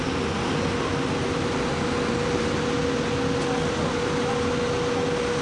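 Steady engine and road noise heard from inside a vehicle driving through a road tunnel, with a constant mid-pitched hum over it.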